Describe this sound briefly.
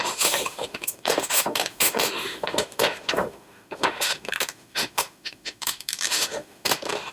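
Scissors cutting around a curved shape in a sheet of colored paper.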